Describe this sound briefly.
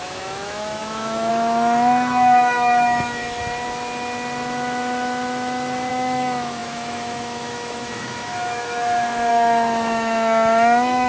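Motor of an F-22 Raptor-style RC model airplane whining in flight.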